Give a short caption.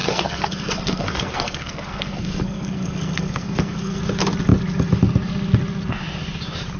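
A small fishing boat's motor running steadily with a low hum, while a hooked fish splashes at the surface beside the boat.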